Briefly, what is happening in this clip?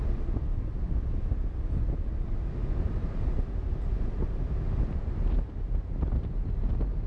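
Wind buffeting the microphone of a camera on a moving vehicle, over the steady low rumble of the vehicle and its tyres on the road.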